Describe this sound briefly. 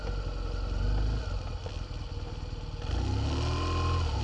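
Vehicle engine running at low speed, its pitch rising and falling several times as it speeds up and slows, over a heavy low rumble of wind and road noise on the microphone.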